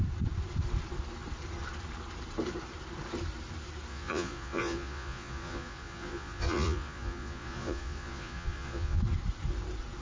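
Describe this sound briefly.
Pechay, sardines, garlic and onion sautéing in a pan, sizzling steadily while a metal ladle stirs them.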